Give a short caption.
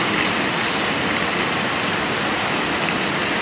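Wood fire burning under a hot sandwich maker, with a steady hiss.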